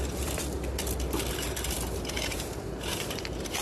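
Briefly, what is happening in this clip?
Dry bamboo canes and leaves crackling, rustling and snapping as they are pulled and broken by gloved hands, in irregular sharp cracks.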